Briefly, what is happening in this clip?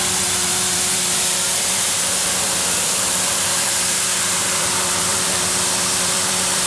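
Fiorentini EcoSmart ride-on floor scrubber-dryer running, its brush and suction motors giving a steady hum under a broad hiss.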